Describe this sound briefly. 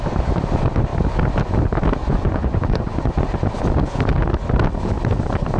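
Wind rushing and buffeting over the microphone at the open door of a moving Rajdhani Express coach, over the steady rumble of its wheels running on the rails.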